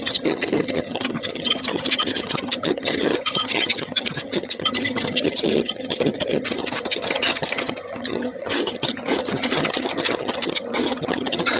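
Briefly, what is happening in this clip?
Close-miked eating of thick chili-broth noodles: rapid, irregular wet chewing and mouth clicks.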